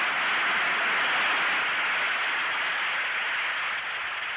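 Audience applauding, a steady wash of clapping from a large crowd in an old, band-limited recording.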